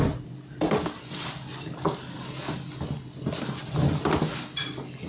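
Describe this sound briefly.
Hands kneading a stiff flour-and-water dough in a plastic bowl.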